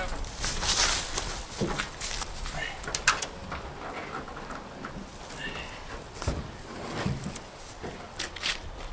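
An upside-down jon boat being carried over leaf litter and set down onto wooden pallets: footsteps, rustling and handling noise, with a few dull thumps, the clearest about six and a half to seven and a half seconds in. Brief, indistinct voices come through now and then.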